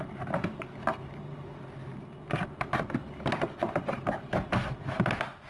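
Plastic RAM access door on the underside of a Fujitsu LifeBook AH530 laptop being pressed back into place by hand: a string of sharp clicks and taps, sparse at first, then quicker and louder in the second half, with a quick double click near the end.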